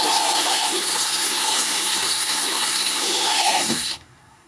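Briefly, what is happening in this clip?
Makita XPH07 18V brushless cordless drill on its lowest speed, driving a 2-inch bi-metal hole saw through 32 mm-thick hardwood: a steady whine that wavers slightly under load.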